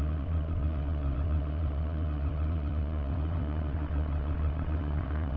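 Motorcycle engine idling, a steady low even hum.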